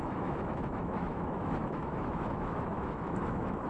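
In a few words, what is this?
wind noise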